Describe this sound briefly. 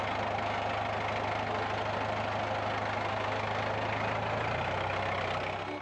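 Massey Ferguson farm tractor's diesel engine running steadily as the tractor drives.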